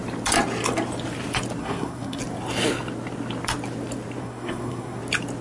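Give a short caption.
A person chewing raw beef spinal cord close to a clip-on microphone: scattered soft wet clicks and smacks of the mouth, with a steady low hum underneath.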